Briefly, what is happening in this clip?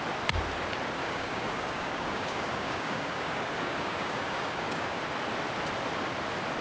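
Steady rushing of the Piteå river rapids.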